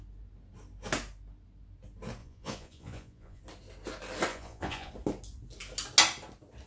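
Cardboard kit boxes being handled and shifted on a glass tabletop: irregular knocks, taps and scraping rustles, the loudest near the end.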